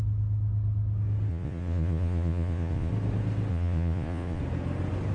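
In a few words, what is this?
boat engine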